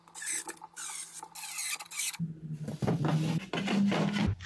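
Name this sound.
cordless drill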